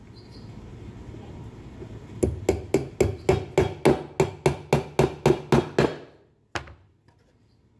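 Claw hammer driving a nail into a pine board: a quick run of sharp blows, about four a second, for some three and a half seconds, then one more knock.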